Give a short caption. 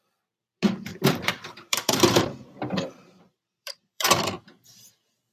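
Kitchen handling noise from cookware and utensils.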